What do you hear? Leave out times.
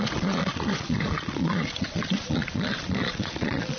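Dogs growling in play while tugging on a toy: a long run of short, uneven growls.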